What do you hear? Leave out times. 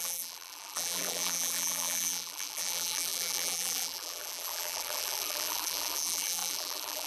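Angle grinder with a TurboPlane carving disc hogging wood off a laminated boat keel. The motor whine shifts in pitch and loudness as the disc bites into the wood.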